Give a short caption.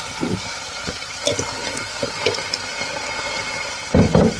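Steady hiss from a pot on a lit gas burner.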